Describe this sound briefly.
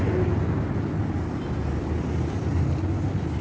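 Street traffic: cars and motorbikes passing on an avenue, a steady engine rumble.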